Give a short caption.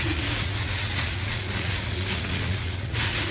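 A steady low hum.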